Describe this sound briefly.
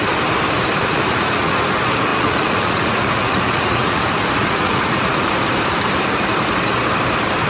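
Rows of water jet looms weaving polyester fabric together, making a loud, steady mechanical din in which no single machine's beat stands out.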